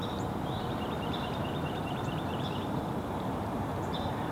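Steady low outdoor background noise, with faint short high chirps scattered through it.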